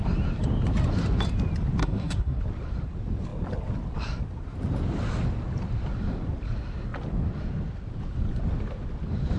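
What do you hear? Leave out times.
Wind buffeting the microphone on a boat at sea, a steady low rumble over the wash of the sea.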